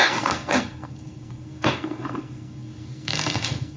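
Kitchen knife cutting the end off a peeled daikon radish and knocking on the cutting board: a few sharp chops, the loudest just at the start and another a little under two seconds in, with a short rustle near the end.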